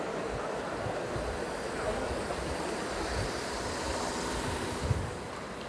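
Steady rushing air noise of ventilation in a cold, air-conditioned hall, with a few soft low thumps of footsteps on a wooden floor.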